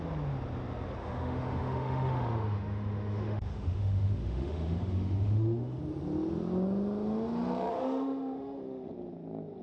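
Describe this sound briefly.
Car engines revving, their pitch climbing and falling again several times.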